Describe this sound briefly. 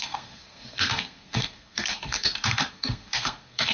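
Typing on a computer keyboard: an irregular run of short, faint keystrokes with a couple of brief pauses.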